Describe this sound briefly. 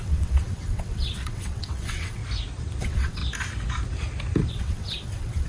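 Mostly near silence while split firewood is handled and stacked.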